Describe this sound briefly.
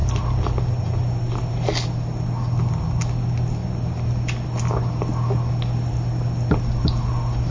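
Kitten crunching dry cat food.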